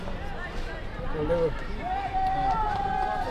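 People talking near the stall over a steady background of street noise.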